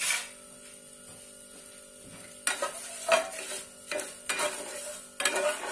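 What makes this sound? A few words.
stirring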